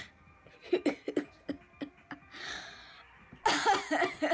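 A child laughing hard in short breathy bursts, with a loud cough-like burst about three and a half seconds in.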